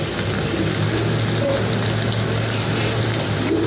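Fish pieces and masala frying in oil in a kadai, a steady sizzle over a low hum.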